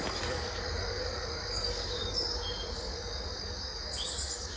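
Outdoor ambience: insects chirring steadily, with a few short high bird chirps and a quick run of them near the end, over a low steady rumble.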